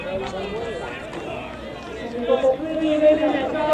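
Spectators' voices talking and calling out close to the microphone, louder from about halfway through.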